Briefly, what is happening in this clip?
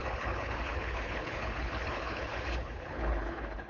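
John Deere 4955 tractor's six-cylinder diesel engine running steadily under load as a deep, low drone.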